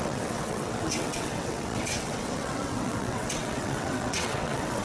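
Train station ambience: a steady wash of background noise with faint voices, broken by a few sharp clicks or taps, about one, two, three and a half and four and a half seconds in.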